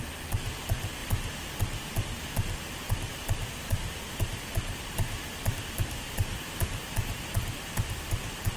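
Computer keyboard key, F11, tapped over and over in an even rhythm of about two and a half faint clicks a second, stepping a script through a debugger one statement at a time.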